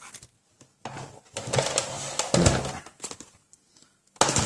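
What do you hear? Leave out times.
Card stock and paper supplies being shuffled and slid across a craft mat, in short irregular rustles with a few light knocks as items are moved aside.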